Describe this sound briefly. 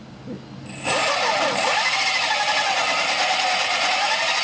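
Turnigy L5055B brushless outrunner motor whining as it spins the scooter's rear wheel through a 1-to-3 belt reduction. The pitch rises and falls as the thumb throttle is worked.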